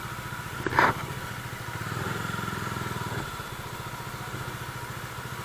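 Bajaj Dominar 400's single-cylinder engine running at low road speed with an even beat, the engine note rising a little between about one and a half and three seconds in. A short, sharp noise stands out about half a second in.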